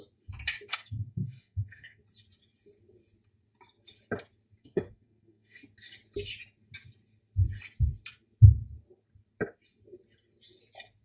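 Tarot cards handled one at a time: soft slides and light clicks of card on card as each card is drawn off the deck, with occasional dull thumps of hand and cards, the loudest near the end.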